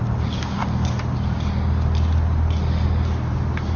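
Steady low hum of an idling engine, with a few faint clicks in the first second as an SUV's liftgate is released and swings up.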